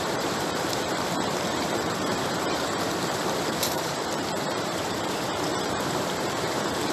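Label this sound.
river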